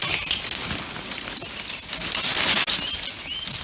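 Footsteps crunching through dry fallen leaves and snapping small twigs on the forest floor, an irregular run of sharp crackles and rustles.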